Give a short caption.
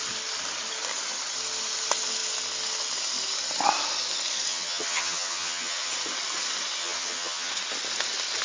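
Spicy marinated pork bulgogi sizzling steadily on a hot grill, with scattered small pops and clicks.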